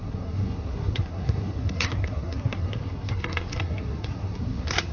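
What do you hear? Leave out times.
Scattered light clicks and taps of small metal and plastic parts as the internals of a disassembled Sig Sauer MPX/MCX CO2 air rifle are handled and its valve assembly is worked loose, over a steady low hum.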